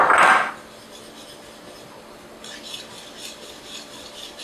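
Dry spice rub of salt, black pepper and garlic powder being mixed in a ceramic bowl: one short, loud scraping rub at the start, then faint, light, rapid ticking as the seasoning is handled over the meat.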